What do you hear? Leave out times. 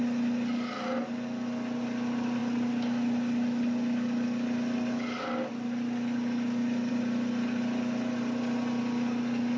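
Wood lathe running with a steady hum while a hand-held turning tool cuts the spinning wooden spindle at times.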